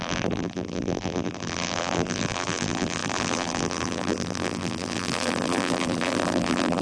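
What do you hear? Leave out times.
McDonnell Douglas F-15 Eagle's twin Pratt & Whitney F100 turbofans on landing approach with gear down.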